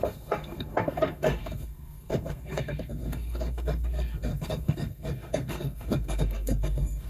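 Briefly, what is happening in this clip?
A bolt with washers is fitted through a harness bar's rod end and turned by hand into the floor seatbelt anchor, giving small metal clicks and rubbing.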